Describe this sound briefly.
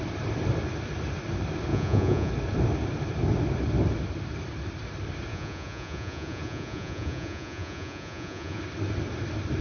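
Rolling thunder from a thunderstorm's cloud lightning.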